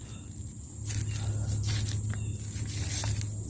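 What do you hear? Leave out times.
Steady high-pitched insect drone with a low rumble underneath, and scattered crunching footsteps on dry leaves.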